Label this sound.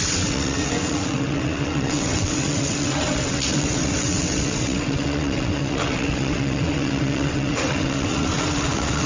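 factory machinery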